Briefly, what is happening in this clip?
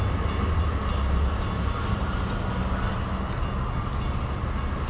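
A diesel-hauled Long Island Rail Road train of bi-level coaches pulling away, its low rumble fading as it recedes.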